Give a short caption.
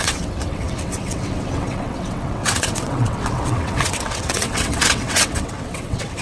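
Prairie dogs gnawing on puffed rice cakes: faint, irregular crisp crunches and snaps as bits of the dry cake break off.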